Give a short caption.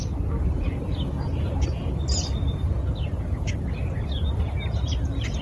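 Small birds chirping and calling, many short overlapping calls, over a steady low rumble.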